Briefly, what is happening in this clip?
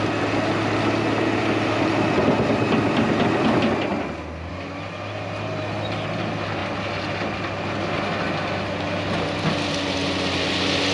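Case crawler dozer's diesel engine running under load, its steel tracks clattering as it pushes a pile of dirt and rock with its blade.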